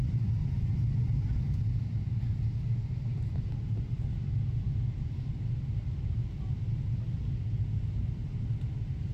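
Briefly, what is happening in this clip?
Steady low rumble of engine and airflow noise inside a Boeing 777's passenger cabin during descent.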